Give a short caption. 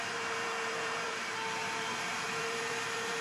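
Shop vacuum running steadily, sucking the engine coolant out of a snowmobile's bottom front cooler hose.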